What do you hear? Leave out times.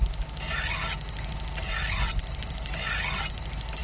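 Kitchen knife blade drawn repeatedly across the running abrasive belt of an AMK-75 belt sharpener.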